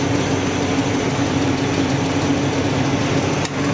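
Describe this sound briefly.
The 4.3L Vortec V6 of a 1999 GMC Sierra idling steadily while it warms up, heard from under the open hood.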